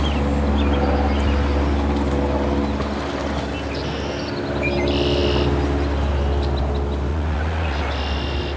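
Songbirds calling in short, rapid high trills, several times, over a steady low hum.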